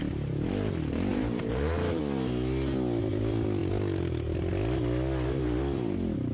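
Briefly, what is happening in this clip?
Kawasaki KX dirt bike engine running close up, its revs repeatedly rising and falling as it is worked slowly over rough ground, with clatter and knocks from the bike jolting over ruts and roots.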